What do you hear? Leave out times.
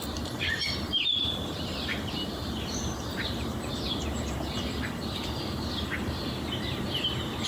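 Songbirds chirping and calling in a dawn chorus.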